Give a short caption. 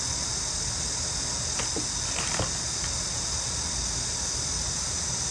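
Steady high-pitched chirring hiss in the background.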